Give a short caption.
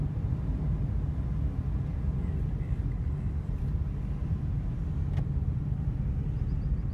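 Road and engine rumble heard inside a moving car's cabin.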